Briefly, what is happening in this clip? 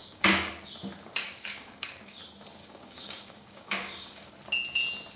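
Metal utensils knocking and clinking against a nonstick frying pan as chopped nuts go in, a run of sharp knocks.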